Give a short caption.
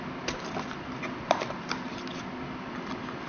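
Scattered small clicks and taps of hands handling drone parts, tools and packaging on a tabletop, over a steady hum.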